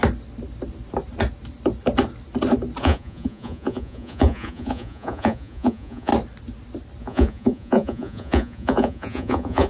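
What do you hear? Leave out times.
Irregular light clicks and ticks of a small metal hand tool picking and prying old wooden pegs out of a cowboy boot's leather sole.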